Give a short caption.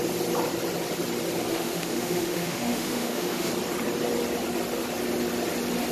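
Steady drone of factory machinery running.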